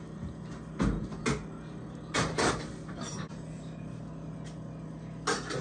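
A handful of short, soft knocks and clicks, typical of dishes and utensils being handled in a kitchen, over a low steady hum.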